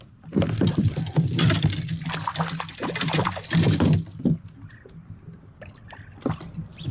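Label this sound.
water splashing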